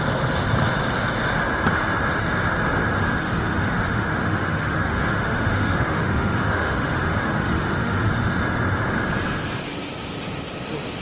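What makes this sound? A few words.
motorcycle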